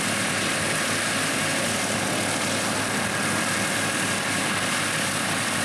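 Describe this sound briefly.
Douglas DC-3's two radial piston engines running steadily on the ground after start-up, propellers turning.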